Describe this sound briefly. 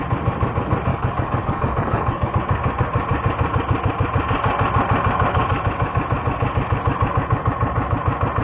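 Small engine of a motorized outrigger fishing boat (bangka) running steadily, with a fast, even pulsing beat.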